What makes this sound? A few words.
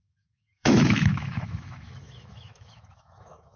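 rifle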